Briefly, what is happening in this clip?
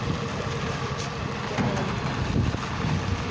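Garbage truck's diesel engine running steadily with a low, even sound.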